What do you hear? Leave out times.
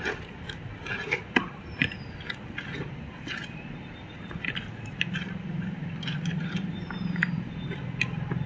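Fingers mixing soft cooked rice with egg curry on banana-leaf plates.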